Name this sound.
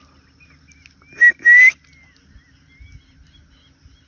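human whistle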